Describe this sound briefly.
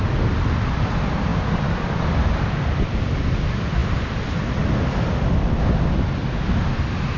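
Steady wind buffeting the microphone, a loud noise heaviest in the low end.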